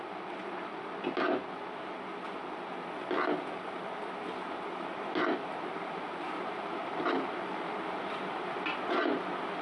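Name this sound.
spatula on pot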